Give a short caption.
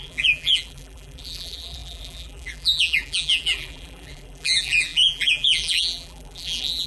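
Oriental magpie-robin (kacer) singing in the fast, sharp 'konslet' style.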